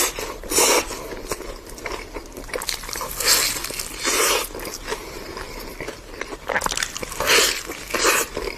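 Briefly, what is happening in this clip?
A person biting into and chewing a crisp-fried rice patty (a rice "sandwich"): repeated crunchy bites and crackling chews at an irregular pace.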